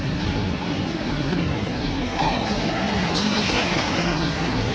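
Street traffic: vehicles and buses running past on a city road, heard as a steady rumble. A brighter hiss joins about three seconds in.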